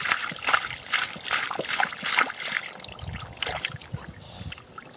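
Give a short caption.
Shallow water splashing and sloshing in quick, irregular splashes.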